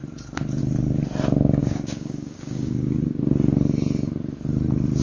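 Domestic cat purring right at the microphone: a low rumble that swells and dips about once a second with each breath in and out.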